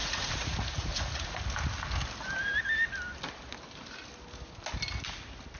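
The dying rumble of a felled beech settling onto the forest floor. It gives way to scattered cracks and knocks of twigs and branches, with a short wavering bird call about two and a half seconds in.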